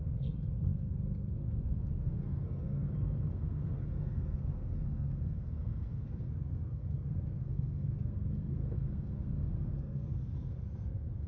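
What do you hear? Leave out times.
Steady low rumble of a moving car's engine and road noise heard from inside the cabin.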